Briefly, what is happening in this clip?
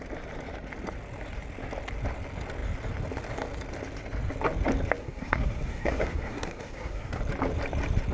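2019 Marin Bobcat Trail 5 hardtail mountain bike rolling down a dirt singletrack: steady tyre noise on dirt and leaves with frequent short knocks and rattles from the bike over bumps.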